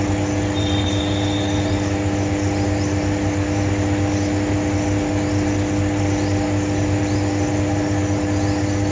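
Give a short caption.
Steady low electrical hum from high-voltage substation equipment, with insects chirping in a fast repeating pattern over it.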